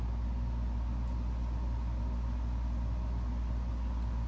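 A steady low electrical or machine hum with a faint higher tone above it, unchanging.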